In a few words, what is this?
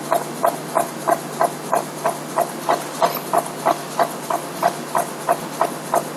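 ticking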